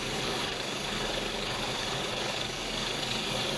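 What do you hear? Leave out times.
Coast Guard Dolphin helicopter hovering low overhead: steady, loud rotor and turbine noise with a high whine, and rotor downwash buffeting the microphone.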